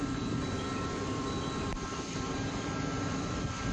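Steady drone of a jet aircraft running, with several constant whining tones over a hiss. There is one sharp click about two seconds in.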